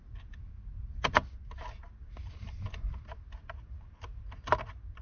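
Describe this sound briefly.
Irregular light clicks and taps of hand tools on the car's plastic interior trim and fasteners, over a low steady rumble of handling noise.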